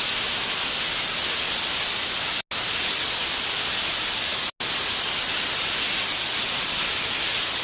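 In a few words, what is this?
washing machine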